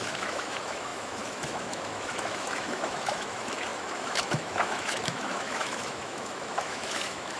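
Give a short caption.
Hands splashing and scooping mud in shallow, muddy river water, many irregular splashes over the steady sound of flowing water.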